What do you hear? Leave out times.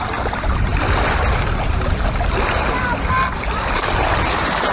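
Wind buffeting the microphone in uneven gusts over small waves lapping on a pebble lakeshore.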